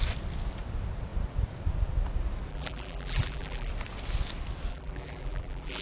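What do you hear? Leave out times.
Footsteps and handling noise in dry leaf litter: irregular spells of crunching and rustling in dead leaves, with quieter gaps between them.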